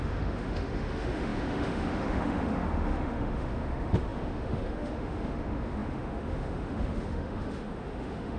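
Steady city street traffic noise, a low rumble of passing vehicles, with one sharp click about four seconds in.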